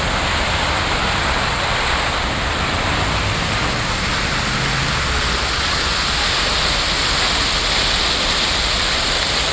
Athen, Syntagma Square - fountain
fountain on Syntagma square
(Sony PCM D50, OKM2)
Athina, Greece